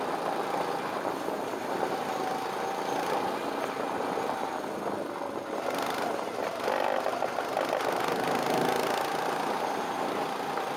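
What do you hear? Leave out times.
Small go-kart engine running steadily as the kart is driven around the track.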